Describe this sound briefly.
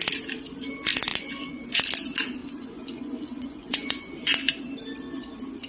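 Crown of an Illinois Springfield 17-jewel pocket watch being wound.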